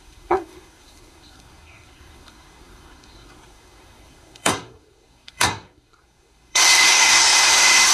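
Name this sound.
electric drill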